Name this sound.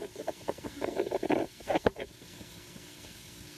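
handling noise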